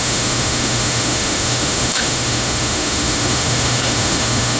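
Rice stick noodles sizzling steadily in a hot pan, with one sharp knock of a metal spoon against the pan about two seconds in.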